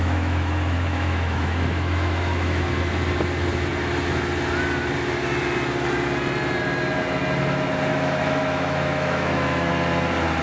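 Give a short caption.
Motorboat engine running steadily under way, a low hum with held tones, over water rushing and splashing against the hull.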